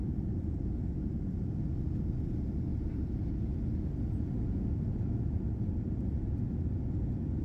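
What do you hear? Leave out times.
Cabin noise of a Boeing 787-9's Rolls-Royce Trent 1000 engines at takeoff thrust, heard from a window seat near the wing as the jet lifts off the runway and climbs: a steady, loud low rumble of engines and airflow.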